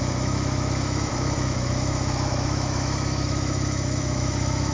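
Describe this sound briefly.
Cruiser motorcycle engine running steadily at low speed while being ridden.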